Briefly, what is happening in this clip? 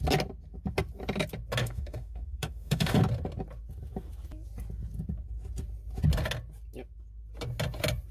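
Plastic sink drain parts being handled: irregular clicks, knocks and rattles of the P-trap pipe, slip nut and seal.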